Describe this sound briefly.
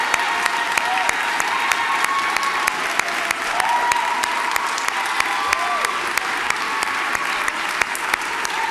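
A crowd applauding steadily, dense clapping with a few voices calling out among it.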